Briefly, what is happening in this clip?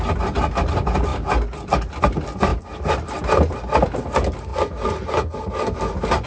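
Stanley No.55 combination plane cutting a moulding along a wooden board: a continuous rough scraping of the steel cutter in the wood, full of small clicks.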